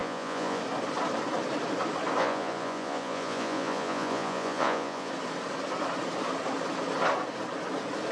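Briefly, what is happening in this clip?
Small diesel-engine cement mixer running.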